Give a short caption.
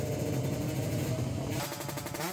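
Racing motorcycles' engines held at high revs, a steady note rising slowly as the bikes pull away down the strip.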